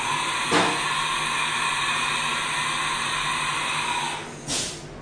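CNC vertical machining center between cuts with its coolant off, changing tools from its carousel. A clunk about half a second in, then a steady mechanical whine for about four seconds that fades out, and a short burst of hiss near the end.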